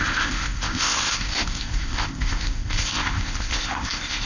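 Packaging crinkling and rustling in irregular bursts as items are handled in a subscription box, with a louder stretch about a second in.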